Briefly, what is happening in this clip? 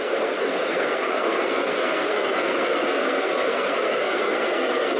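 Mountain stream rushing steadily.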